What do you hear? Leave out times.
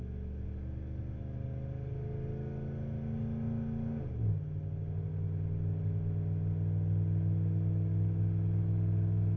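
Tow vehicle's engine working under the load of a boat trailer, pulling through the gears.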